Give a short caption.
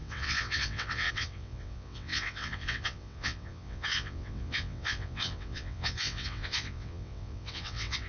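A small cardboard toy box being handled and opened: a couple of knocks.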